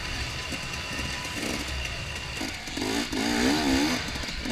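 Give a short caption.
KTM XC-W 250 two-stroke dirt bike engine, revving up and down again and again as the bike is ridden hard over rough ground, with clatter from the bike.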